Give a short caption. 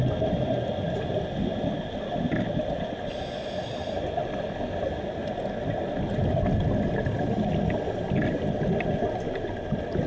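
Muffled underwater sound of scuba divers' regulators and exhaled bubbles, heard through a camera housing.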